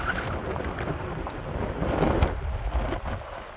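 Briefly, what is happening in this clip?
A 4x4 rolling down a steep dirt road with four-wheel drive engaged.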